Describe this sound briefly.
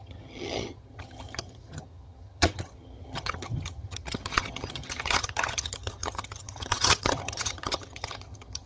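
Wrapping on a sealed box of trading cards being torn and crinkled open by hand: a run of irregular crackles and rips.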